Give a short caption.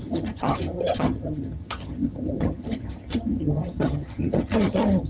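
Low cooing bird calls, dove-like, with scattered short clicks and knocks.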